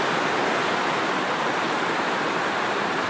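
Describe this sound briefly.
Heavy tropical downpour: a steady, dense rush of rain pelting the ground and corrugated iron.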